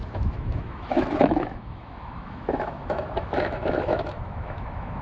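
Skateboard knocking and scraping on a concrete path during trick attempts, in two rough bursts, over a steady rumble of wind on the microphone.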